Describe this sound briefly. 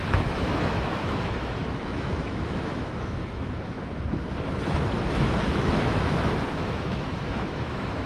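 Small sea waves breaking and washing up a sandy beach.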